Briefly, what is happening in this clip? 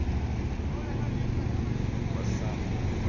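Diesel coach bus engine idling with a steady low rumble, broken by a few sharp clicks.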